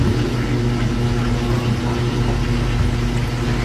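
Steady background noise: a low, even hum with a faint hiss over it, unchanging throughout.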